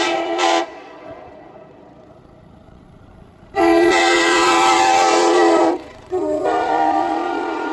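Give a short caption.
Nathan K5LA five-chime air horn, from a 1977 Amtrak FL9 locomotive, sounding a series of loud blasts separated by short pauses.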